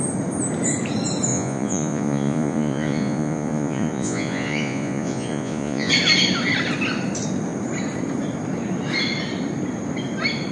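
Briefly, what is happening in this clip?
Tropical rainforest dawn ambience: scattered bird calls and chirps over a steady low rushing noise and a continuous high-pitched insect drone. The bird calls grow busier later on.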